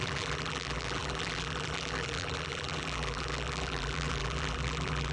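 A truck's diesel engine running steadily under way, heard from inside the cab: a steady low engine hum with a broad rushing road noise over it.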